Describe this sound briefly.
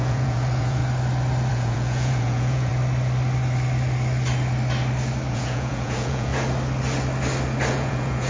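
Heavy machinery engine running steadily with a constant low drone.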